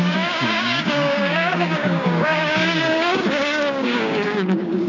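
Mini-bodied off-road racing car's engine revving hard as it is driven over a dirt course and a jump, its pitch rising and falling repeatedly with the throttle.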